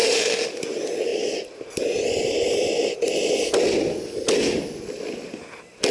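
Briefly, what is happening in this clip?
Consumer ground firework going off close by, with a dense crackling hiss and many sharp pops.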